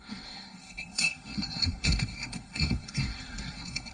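Metal parts of a hydraulic camper jack's pump plunger and lever linkage clinking against each other and the steel cylinder as they are fitted back on by hand: a few sharp clinks with a short ring, the loudest about a second in.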